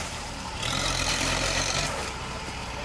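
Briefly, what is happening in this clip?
Farm tractor's diesel engine running under load as its front blade shoves tree stumps and brush, with branches cracking now and then. The engine sound breaks off and resumes abruptly several times.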